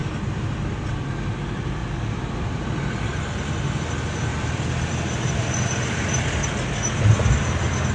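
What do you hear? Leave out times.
Steady road noise inside a moving car's cabin: engine hum and tyre rumble at cruising speed, with a few brief thumps from the road surface.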